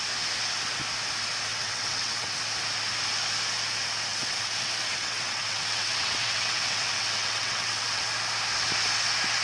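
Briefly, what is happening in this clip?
Steady whooshing drone of a John Deere round-module cotton picker running as it harvests, heard at a distance, with a constant low hum beneath it.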